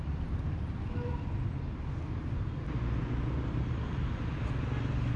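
Street traffic: car engines and tyres passing close by, a steady low rumble with one engine hum strongest near the end.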